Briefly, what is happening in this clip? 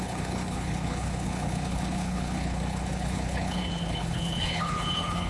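Steady low rumble of a running vehicle engine.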